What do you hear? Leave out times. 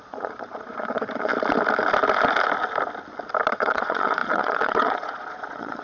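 GoldiBox 2-inch electric backpack dredge working: water and gravel rushing through the suction nozzle and sluice, with a steady run of stone clicks.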